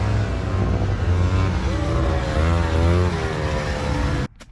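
Racing snowmobile engines running at high revs, their pitch rising and falling as the sleds pass. The sound cuts off suddenly near the end.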